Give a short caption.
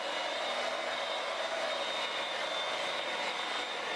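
Electric rotary polisher with a foam pad running steadily against car paintwork: a continuous high motor whine that wavers slightly in pitch as the pad is worked along the panel. It is cutting back the raised touch-up paint in a filled key scratch.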